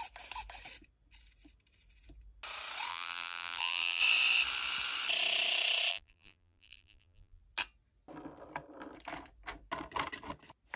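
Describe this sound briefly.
Micro 1:64-scale RC car's small electric motor and gears whining, rising and falling in pitch as it is driven, in stretches with pauses between.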